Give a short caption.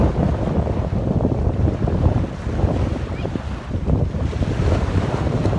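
Small waves breaking and washing up the beach in the shallows, with wind buffeting the microphone in a steady low rumble.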